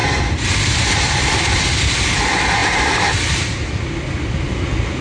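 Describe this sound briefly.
Holden Commodore factory car radio playing through the cabin speakers while being tuned between FM stations.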